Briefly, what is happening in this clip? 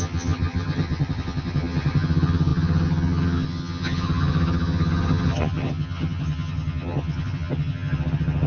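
Motorcycle engine running under way with a steady, rapid low pulse, over a rough gravel track, with frequent knocks and rattles from the bumpy surface.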